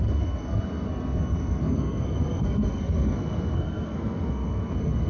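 Low, steady rumble of a light rail train running on test, with faint steady high-pitched tones above it.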